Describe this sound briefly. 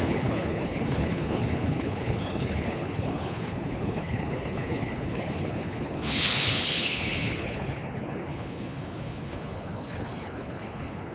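New York City subway train moving along the terminal tracks.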